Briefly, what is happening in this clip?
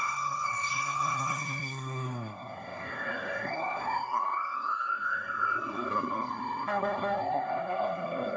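Sirens of antique fire trucks passing in procession. A truck's horn sounds as a ladder truck goes by.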